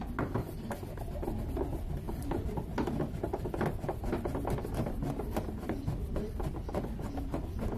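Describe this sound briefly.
Screwdriver working screws out of a motorcycle's plastic body panel: many small clicks and scrapes of the tool and screws against the plastic.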